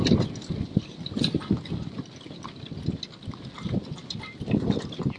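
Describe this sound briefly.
Wind buffeting the microphone in irregular gusts.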